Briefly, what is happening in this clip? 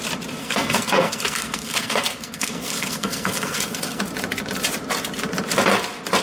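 Hands patting and pressing a wet meatloaf mixture into shape on a foil-lined baking sheet: irregular soft slaps and taps, a few sharper ones, over a steady low hum.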